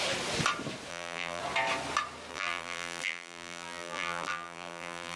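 Wok spatula scraping and striking a hot wok while char kway teow is stir-fried, about nine sharp clangs at irregular intervals over the steady sizzle of frying noodles, egg and prawns.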